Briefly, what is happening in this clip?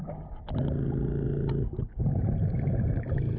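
A diver going under and breathing underwater through a Nomad surface-supplied air system, heard muffled through the submerged camera.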